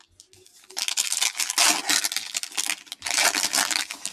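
Foil trading-card pack and cards handled by hand: crinkling and rustling in two bursts, the first about a second in and the second about three seconds in, as a pack of Mosaic football cards is opened and its cards pulled out.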